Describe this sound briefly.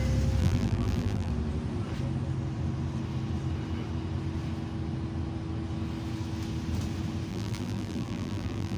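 City bus heard from inside the passenger cabin while driving: a steady engine drone and road rumble with a faint steady whine.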